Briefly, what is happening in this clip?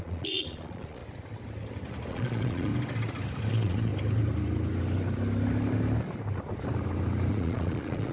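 TVS Apache RTR 160 single-cylinder engine running steadily as the motorcycle rides along at low speed.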